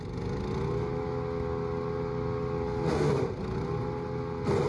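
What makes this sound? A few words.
wood chipper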